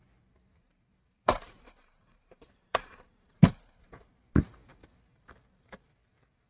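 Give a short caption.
Irregular light clicks and knocks from hands and a cleaning cloth working over a laptop motherboard on the workbench, about a dozen in all.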